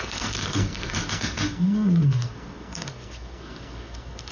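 Trading cards and plastic card sleeves handled on a tabletop: a run of light clicks and rustles. About two seconds in comes a short low hum from a person's voice that rises and then falls, and the handling goes on more quietly after it.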